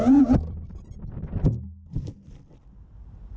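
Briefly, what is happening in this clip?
A 5-inch FPV racing quadcopter's brushless motors (EMAX 2306, 2400 kV) and props whine, the pitch rising and falling with the throttle.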